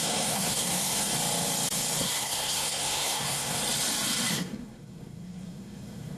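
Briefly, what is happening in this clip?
10-inch Hi-Tech diamond-blade lapidary trim saw, water-cooled, cutting through a chalcedony and jasper rock with a loud, steady grinding hiss.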